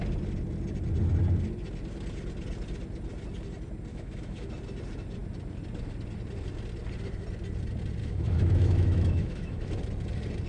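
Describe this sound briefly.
Chevrolet 350 V8 pickup truck running as it drives slowly along a rough dirt track, heard from inside the cab. A steady low rumble.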